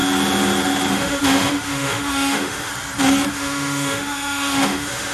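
Onefinity CNC router running a 3/4-inch bowl bit through black walnut at a far too aggressive 0.3-inch depth in one pass: a loud, steady spindle tone broken by rough surges about one, three and four and a half seconds in as the overloaded cut vibrates the whole machine. It is not a good sound: the sign of taking far too deep a pass.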